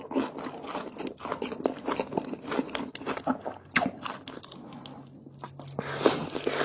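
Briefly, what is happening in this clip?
Close-miked eating of a crispy fried birria taco.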